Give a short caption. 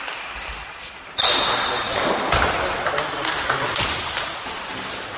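Table tennis rallies: the celluloid ball clicks off the bats and the table in quick, irregular runs, with short gaps between points.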